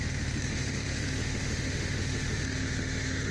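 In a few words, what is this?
diesel engine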